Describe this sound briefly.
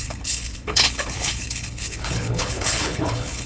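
Soft rustling and small irregular clicks of hands handling jute twine and small cloth sacks, pulling the twine tight and tying it down over a model truck's load, over a steady low hum.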